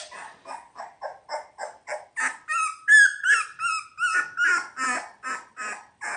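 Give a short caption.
Seventeen-day-old Labrador Retriever puppies whining and squealing in rapid runs of short, high-pitched cries that bend up and down, broken by a couple of brief pauses.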